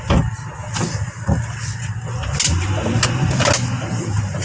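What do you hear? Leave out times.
Maruti Suzuki WagonR engine idling.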